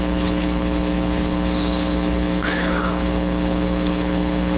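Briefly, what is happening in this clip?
Steady electrical mains hum with a buzzy row of overtones, picked up in the recording.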